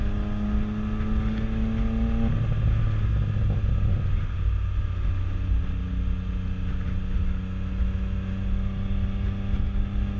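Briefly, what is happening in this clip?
Can-Am Spyder F3-S three-wheeled roadster's inline three-cylinder engine running while riding.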